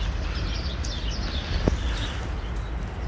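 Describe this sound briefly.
Small birds chirping in quick, short falling notes over a steady low outdoor rumble.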